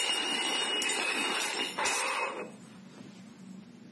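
Small stainless-steel cups being slid and shuffled across a hard tabletop: loud metallic scraping that stops about two seconds in.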